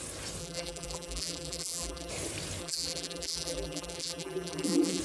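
Thick spiced sauce simmering in a wok, with about five sharp, separate pops as bubbles burst at its surface. A brief murmured, voice-like sound comes near the end.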